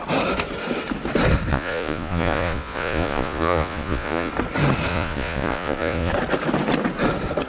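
Full-suspension mountain bike descending fast over a rocky dirt trail: tyres crunching over dirt and stones and the bike rattling and knocking over bumps, with wind rushing on the microphone.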